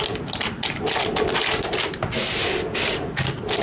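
Fingertips pressing and patting cake dough into a springform pan lined with baking paper: irregular light taps and crackly rustles, several a second.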